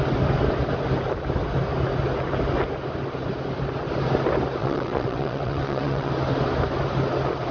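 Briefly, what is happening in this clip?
Cruise ship Carnival Valor under way at sea: its wake churns and rushes over a steady low hum from the ship, with wind on the microphone.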